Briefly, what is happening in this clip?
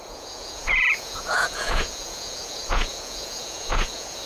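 Night forest ambience: insects chirring steadily at a high pitch.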